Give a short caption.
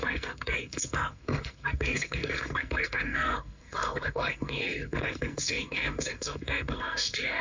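Whispering close to the microphone, broken by many small sharp taps and clicks of long fingernails on a clear plastic pump bottle.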